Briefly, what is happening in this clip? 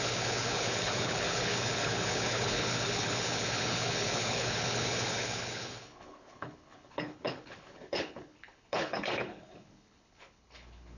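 Vertical milling machine with a half-inch end mill cutting a slot through a metal plate.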